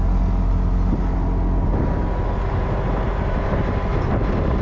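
Auto-rickshaw (tuk-tuk) engine running steadily as it drives along, heard from inside the cab.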